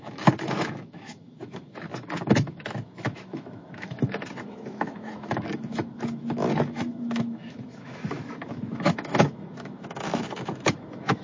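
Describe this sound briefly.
Plastic dashboard trim panel being pried and pushed with a plastic trim removal tool: irregular clicks, taps and scraping of plastic on plastic as the panel's retaining clips hold and snap back down.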